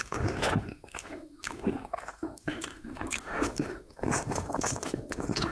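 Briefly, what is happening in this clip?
Close-miked eating: a man chewing and smacking his lips on soft, pressure-cooked buffalo leg meat and rice. Many short wet clicks are broken by occasional crunchy bites.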